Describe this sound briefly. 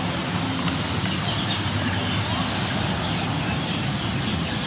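Outdoor ambience: small birds chirping over a steady low rumble.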